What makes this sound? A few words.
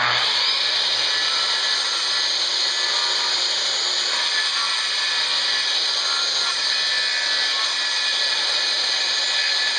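circular saw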